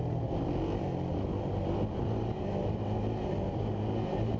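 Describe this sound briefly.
Suzuki LT-Z400 quad's single-cylinder four-stroke engine running under throttle as it is ridden, the revs rising and easing.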